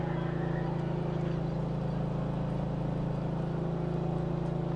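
A steady low motor drone with an unchanging pitch, running evenly throughout.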